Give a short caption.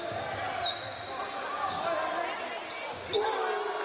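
Live game sound in a gymnasium: a basketball dribbling and bouncing on the hardwood floor amid the shouts and chatter of players, coaches and spectators.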